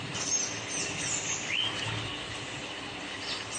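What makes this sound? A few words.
bird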